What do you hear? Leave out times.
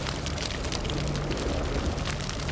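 Wood fire burning, with dense, continuous crackling over a steady low rumble.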